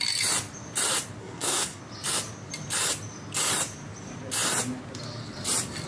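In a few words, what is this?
spray can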